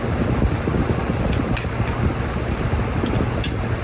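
Metal spoon and fork clinking and scraping against a plate: a few sharp clinks, most of them in the second half. Under them runs a steady fan-like background hum.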